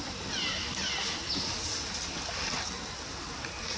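A few short, high-pitched animal calls, each falling quickly in pitch, over a steady outdoor hiss. A single sharp click comes about a second in.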